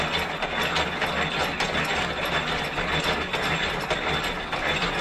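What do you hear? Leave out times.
Hand-cranked flywheel drill press being turned, its gearing and feed clicking rapidly and steadily as the twist bit cuts into a mild-steel hook. A few separate clicks come first.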